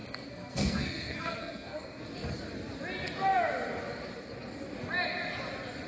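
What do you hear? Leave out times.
Gym ambience during a wrestling match: background voices, with knocks and thuds from bodies and feet on the mat.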